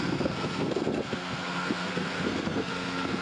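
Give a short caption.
Large steel bladed wheel spinning on its shaft in a frame: a steady machine hum with a constant tone, and irregular clattering and rattling throughout.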